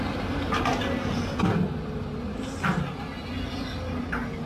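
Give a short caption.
CAT 320 hydraulic excavator working its bucket over a dump truck, its diesel engine droning steadily, with four sharp metal clanks spread through.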